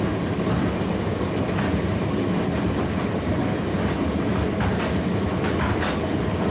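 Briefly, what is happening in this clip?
Indesit IDC8T3 condenser tumble dryer running mid-cycle: a steady rumble of the turning drum and fan, with scattered light clicks and knocks at irregular intervals.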